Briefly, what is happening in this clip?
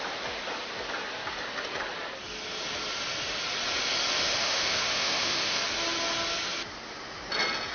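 Steam locomotives hissing.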